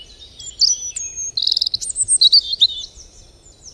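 Birds chirping and whistling in quick high notes that slide up and down, with a fast trill about one and a half seconds in, fading near the end.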